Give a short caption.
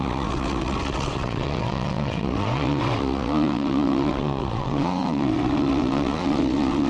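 Honda CRF450 single-cylinder four-stroke motocross engine heard on board while the bike is ridden hard, its pitch rising and falling over and over as the throttle is opened and rolled off and the gears change.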